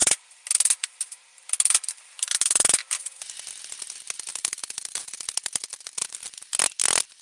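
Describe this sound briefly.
Claw hammer driving staples through welded wire mesh into a wooden door frame.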